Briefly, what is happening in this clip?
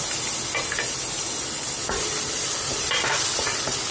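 Chopped onion, and later diced bell peppers, sizzling in hot olive oil in a frying pan, stirred with a wooden spatula that knocks and scrapes against the pan now and then.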